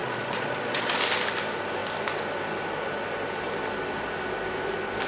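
Clear plastic protection film crackling as it is peeled from its backing liner and handled: a short run of crackles about half a second in and a brief one near the end, over a steady faint hiss.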